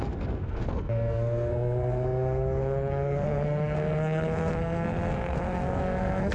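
Turbocharged Mazda Miata's engine and exhaust under way, its note climbing slowly in pitch as the car pulls through a gear after a break in the sound early on. A short burst of hiss about six and a half seconds in.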